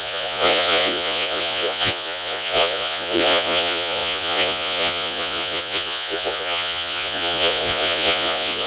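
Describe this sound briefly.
Steady trickle of running water with frequent small splashes and knocks scattered throughout.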